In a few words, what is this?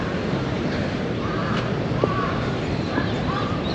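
crow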